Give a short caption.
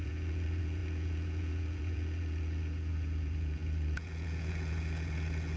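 Deutz-Fahr tractor's diesel engine running steadily as the tractor drives along a road.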